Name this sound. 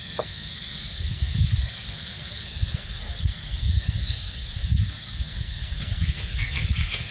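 bird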